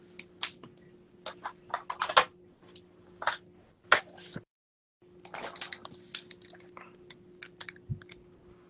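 Handling noise close to the phone's microphone: an irregular run of clicks, taps and rustles, with the sound cutting out briefly about four seconds in. A faint steady electrical hum runs underneath.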